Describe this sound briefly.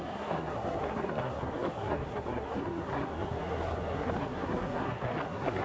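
Steady wind noise rushing over the microphone of a moving open vehicle, with a low, even engine hum beneath.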